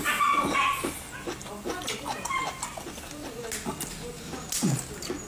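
Wet mouth sounds of sucking and biting on a raw geoduck siphon: repeated sharp clicks and slurps, with a short high-pitched squeak about half a second in.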